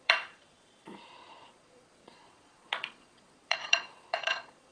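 A metal spoon clinking and scraping against a serving bowl and plate as curry is spooned out: several sharp ringing clinks, with a short scrape about half a second in.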